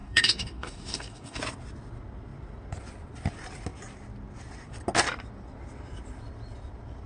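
Handling noises: a series of short sharp clicks and knocks, loudest about half a second in and again about five seconds in. They come from the shot aluminium bottle cap being set down on the tiled floor and a wooden board being picked up and handled.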